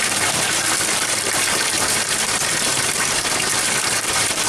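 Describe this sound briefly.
A thin stream of water pouring steadily into a pond, splashing on the surface with an even, unbroken gush.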